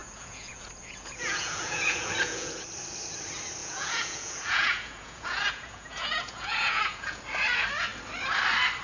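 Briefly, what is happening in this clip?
Rainforest parrots calling: a flock of small green parakeets chattering.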